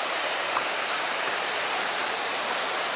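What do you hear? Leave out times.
Fast river water rushing over rocky rapids, a steady unbroken noise.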